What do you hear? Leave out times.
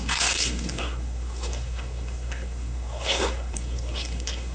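Close-up eating sounds: crunchy bites and chewing of crispy roast chicken and pork. The crunches come in a few separate bursts.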